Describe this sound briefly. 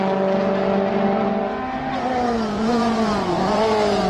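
Rally car engines at full throttle, several cars in turn, each revving up through the gears with quick shifts and lifting off.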